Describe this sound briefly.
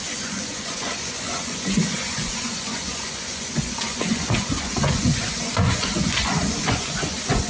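Two dogs, a German Shepherd and a small tan dog, playing on a hardwood floor: scattered claw clicks, footfalls and scuffles.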